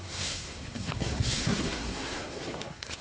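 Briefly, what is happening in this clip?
Rustling and a few sharp clicks and knocks as someone gets into the driver's seat of a parked car, engine not yet running.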